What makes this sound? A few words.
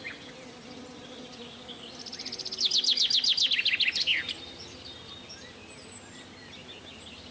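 songbird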